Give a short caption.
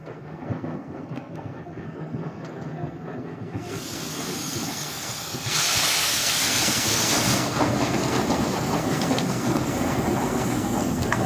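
Peerless steam traction engine running.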